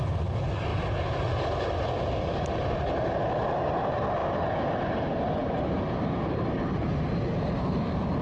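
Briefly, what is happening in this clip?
Boeing 737-200's Pratt & Whitney JT8D turbofans running at takeoff power during the takeoff roll and climb-out.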